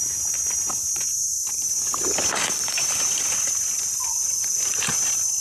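Dry leaf litter and twigs rustling and crackling in short, scattered bursts as a hand reaches in to pick mushrooms, the loudest crackle about two and a half seconds in. A steady high insect drone runs underneath.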